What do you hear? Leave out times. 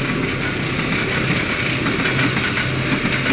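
CC 203 diesel-electric locomotive passing.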